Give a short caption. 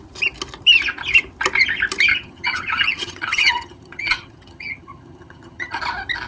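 Parrot chicks in a wooden nest box giving short, raspy chirping calls in repeated runs, with a few sharp clicks from the box.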